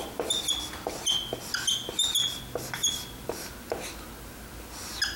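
A dry-erase marker squeaking on a whiteboard as a word is written: a quick series of short, high squeaks and ticks, one per stroke. They come several a second at first and thin out after about three seconds.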